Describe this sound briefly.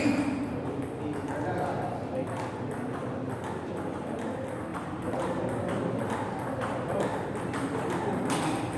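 A table tennis ball being hit back and forth, sharp clicks of the celluloid ball off the rubber bats and the table, with voices in the hall behind.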